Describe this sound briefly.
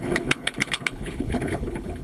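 Iceboat under way on the ice: a loud, continuous scraping rumble from the runners, with dense rattling clicks and knocks from the boat and its rigging.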